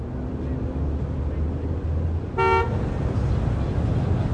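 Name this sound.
traffic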